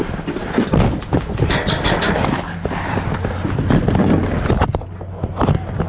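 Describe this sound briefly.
Footsteps and gear rustling on a dirt airsoft field, with irregular knocks and crackles.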